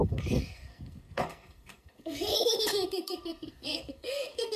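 A young girl laughing in a high voice, a run of quick giggles over the second half. Some low thumping noise comes just before it, near the start.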